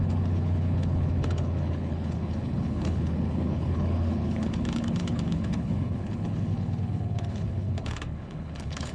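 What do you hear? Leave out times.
On board an MCI D4500CL coach with a Caterpillar C13 ACERT diesel and an Allison B500R automatic: the engine runs loudly under load.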